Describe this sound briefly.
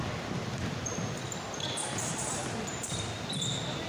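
Basketball game on an indoor hardwood court: sneakers squeaking sharply and repeatedly on the floor as players run, with the ball bouncing and footsteps thudding in a large echoing hall.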